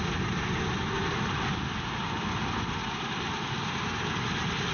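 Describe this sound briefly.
Claas Lexion 600 TT tracked combine harvester running under load, cutting and threshing oilseed rape: a steady engine and machinery drone with a faint whine. It grows slowly louder as the machine comes nearer.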